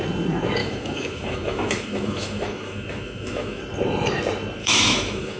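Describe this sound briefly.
A person chewing a mouthful of instant noodles.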